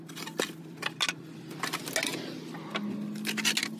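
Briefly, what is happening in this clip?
Broken bricks and rubble being handled and tossed aside by hand: repeated knocks, clinks and scrapes of brick and debris.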